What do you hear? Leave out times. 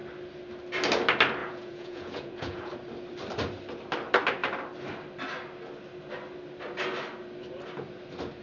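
Table football in play: irregular sharp clacks and knocks as the ball is struck by the players' figures and the rods slide and bang, some knocks much louder than others. A steady hum runs underneath.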